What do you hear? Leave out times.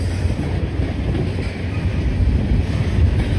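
Freight cars (covered hoppers, tank cars and a gondola) rolling past close by: a continuous steel-wheel rumble with repeated clacking over the rail joints.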